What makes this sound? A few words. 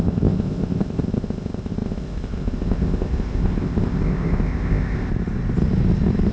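rocket engine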